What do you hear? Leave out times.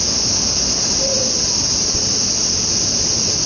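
Steady high-pitched insect chorus, a constant sizzling hiss that does not change.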